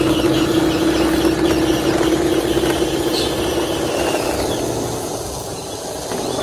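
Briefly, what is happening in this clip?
Remote-control D11 bulldozer's electric track motors and gearboxes whining steadily as it drives and pushes dirt.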